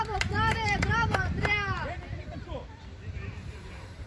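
High-pitched voices shouting a quick run of calls, about four a second for roughly two seconds, then fading out. A couple of sharp knocks cut through the shouting.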